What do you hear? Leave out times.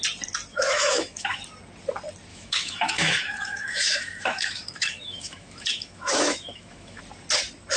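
Close-miked slurping and wet chewing of instant noodles in spicy broth: quick irregular slurps and mouth sounds, some with a brief whistle.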